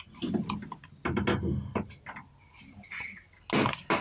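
Chalk scraping on a blackboard as a line is drawn along a ruler, in short strokes with scattered clicks and taps, and one sharp knock near the end, the loudest sound.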